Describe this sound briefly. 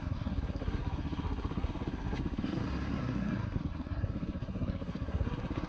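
Dirt bike engine running while riding a rocky trail.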